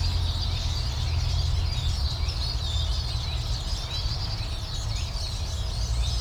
Am Sandhaus, Berlin-Buch, Deutschland - flock of birds
a flock of birds, most probably Eurasian siskin (Erlenzeisig, Spinus spinus), distant traffic noise from the nearby Autobahn
(Sony PCM D50, DPA4060)
Berlin, Germany, 30 March 2019